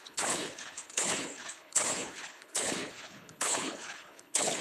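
FN SLP Mach 1 Police Edition 12-gauge semi-automatic shotgun fired seven times in rapid succession, a shot a little under every second, each blast trailing off in echo.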